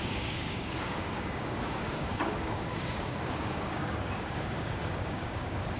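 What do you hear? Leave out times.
Car-body assembly line running: a steady hum of robot and line machinery.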